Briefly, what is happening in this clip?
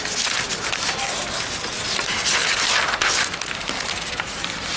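A drawing tool scratching and rubbing across paper in quick, irregular strokes.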